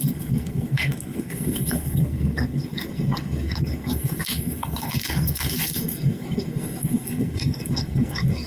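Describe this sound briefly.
Close chewing and biting of fried quail meat eaten by hand.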